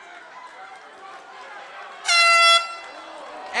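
Round-ending horn in an MMA cage bout: one loud, flat, steady blast of about half a second, a little over two seconds in, marking the end of the round. Low arena crowd noise comes before it.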